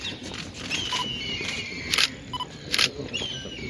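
Camera shutters clicking at a photo call, two sharp clicks a little under a second apart near the middle, with short bird chirps in between.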